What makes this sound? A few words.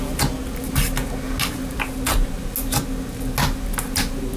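slime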